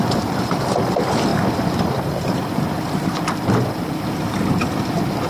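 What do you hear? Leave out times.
Steady wind and water noise around a small open boat at its mooring.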